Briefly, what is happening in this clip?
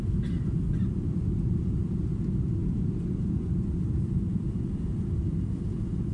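Steady low rumble of an Airbus A330-300's engines and rushing air, heard from inside the economy cabin as the airliner climbs after takeoff.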